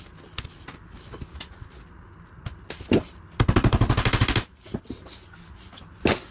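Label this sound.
power driver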